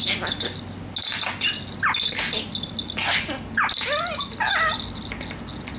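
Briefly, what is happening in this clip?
Budgerigar chattering and warbling in short irregular bursts of chirps, squeaks and speech-like mumbling.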